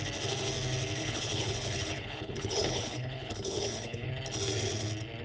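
Antique Metabo hand-cranked grinder running with a metal bar held against its wheel: a grinding hiss over a wavering whine, both swelling and fading about once a second with each turn of the crank.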